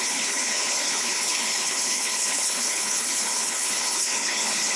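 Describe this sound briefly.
Large sawmill band saw running steadily while wood is fed through its blade: a loud, unbroken sound with a strong high hiss.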